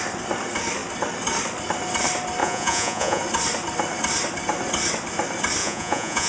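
Small vertical bottle-frame stationary steam engine (3-inch bore, 4-inch stroke) running steadily at slow speed. Its exhaust puffs come in a regular rhythm of about one and a half a second, with light clicking from the moving parts.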